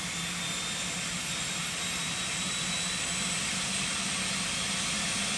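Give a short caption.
Airbus H145 (EC145 T2) helicopter's Arriel 2E turboshaft engines starting up and the main rotor spooling up: high turbine whines climb steadily in pitch while the sound grows louder.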